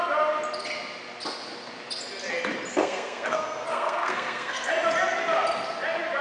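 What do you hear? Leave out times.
Voices calling out in an echoing gym over a basketball being dribbled on a hardwood floor, the bounces coming as short knocks among the voices.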